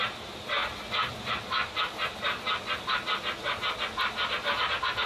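Steam chuffs of an H0-scale model Class 39 steam locomotive pulling away, quickening steadily from about two puffs a second to six or seven a second.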